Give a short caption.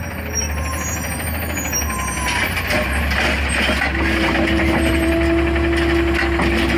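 Automated side-loader garbage truck pulling up and stopping beside the carts.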